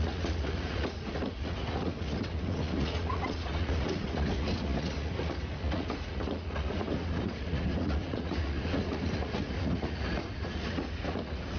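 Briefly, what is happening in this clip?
Fals bogie hopper wagons of a freight train rolling past close by, their wheels clattering on the rails in a steady rumble dense with clicks.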